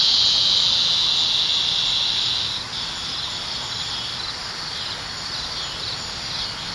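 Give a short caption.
Insects chirping in the grass.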